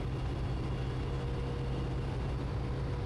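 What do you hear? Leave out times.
Steady engine drone and road noise inside a truck cab cruising at highway speed, a constant low hum with no change in revs.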